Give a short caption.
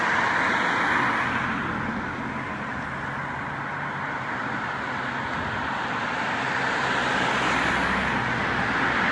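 Road traffic.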